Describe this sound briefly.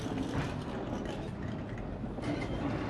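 Ascensor da Glória funicular car running on its rails: a steady mechanical running noise.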